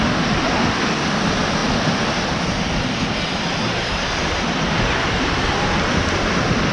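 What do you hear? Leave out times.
Steady rushing of wind on the microphone over the wash of surf breaking on the shore, heavy in the low end and without pause.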